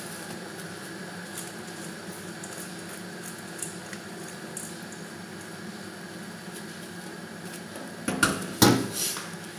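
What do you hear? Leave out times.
Metal pots and kitchen utensils clattering and clinking in scattered bursts, three louder clatters well apart among several lighter clinks, over a steady low hum.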